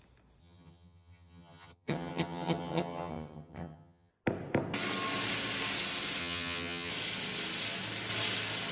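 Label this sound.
floor sander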